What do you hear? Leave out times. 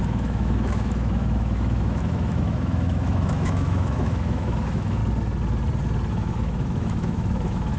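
A vehicle engine running steadily at low speed, heard from inside the cab, while the vehicle creeps along a rough grassy trail. It is a deep, even rumble with a faint steady tone above it.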